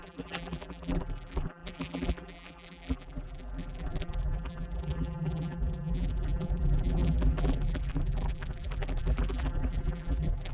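Heavy typhoon rain pouring down, with many sharp drop taps close to the microphone. About three and a half seconds in, a loud low rumble sets in beneath the rain.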